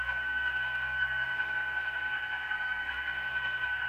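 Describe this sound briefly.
DCC sound decoder in an HO-scale diesel locomotive model playing diesel engine sound through the model's small speaker: a high, steady whine over a low hum.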